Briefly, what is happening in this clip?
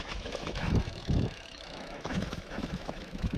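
Cyclocross bike riding over a leaf-covered forest dirt track: tyres crunching and rustling through dry fallen leaves, with the bike rattling and knocking over bumps.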